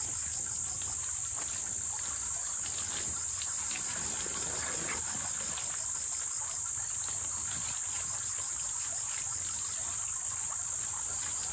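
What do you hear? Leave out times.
Insects, such as crickets or cicadas, chirring in a steady, unbroken high-pitched drone.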